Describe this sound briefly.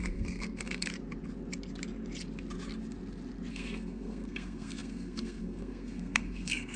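Wire hook tool scraping and clicking against metal inside the valve ports of an FMC John Bean R10 pump head, working at screens set deep in the ports.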